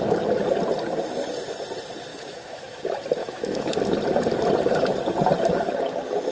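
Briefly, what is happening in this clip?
Scuba diver breathing underwater through a regulator.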